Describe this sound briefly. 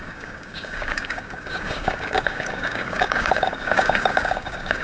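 Mountain bike rattling and knocking as it is ridden over a rough dirt trail, with frequent irregular sharp clacks from bumps over steady tyre and trail noise.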